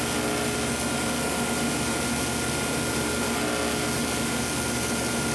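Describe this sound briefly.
AC TIG (heliarc) welding arc on aluminum, a steady buzzing hiss with a constant hum from the welding setup underneath.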